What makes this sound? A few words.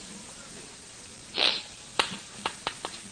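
breath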